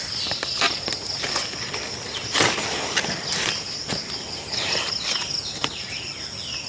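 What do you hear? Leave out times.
Outdoor rural ambience.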